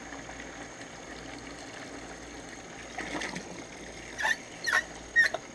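Garden hose running water into a bucket of live crawfish, a steady trickling splash; a few short sharp knocks come near the end.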